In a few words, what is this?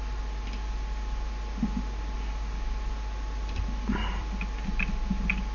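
computer mouse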